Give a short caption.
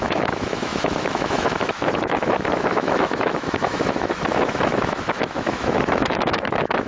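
Wind buffeting and crackling on the microphone from a moving vehicle, over steady road noise.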